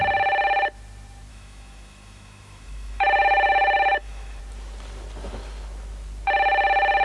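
Telephone ringing three times, each ring about a second long and about three seconds apart: an incoming call.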